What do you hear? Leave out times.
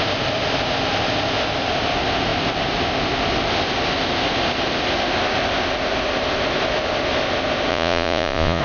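Steady hiss with a faint, slightly wavering whine held throughout: the background noise of an open video-link audio line.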